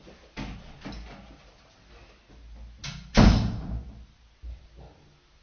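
A door closing with a bang about three seconds in, the loudest sound, after a couple of lighter knocks.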